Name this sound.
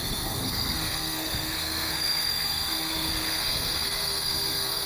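RC helicopter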